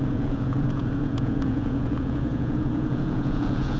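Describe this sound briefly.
Mercedes-Benz Citaro city bus running.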